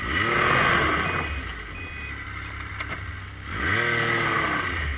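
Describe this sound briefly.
Yamaha RS Rage snowmobile's four-stroke three-cylinder engine revving up and down again and again as it is ridden hard over rough snow.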